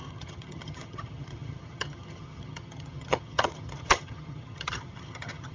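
Plastic housing of a Shark NV500 vacuum handle being pried apart with a flat-blade screwdriver: scattered clicks and snaps of plastic and clips, with a few sharp clicks about three to four seconds in, the last the loudest, over a steady low hum.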